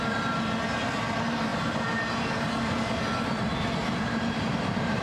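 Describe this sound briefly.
Double-stack intermodal container train passing, its well cars rolling by in a steady rumble and clatter of wheels on rail.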